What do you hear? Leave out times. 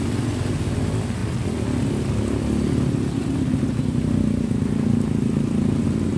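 Motorcycle engines of tricycles (motorcycles with sidecars) running and passing close by, a steady low rumble.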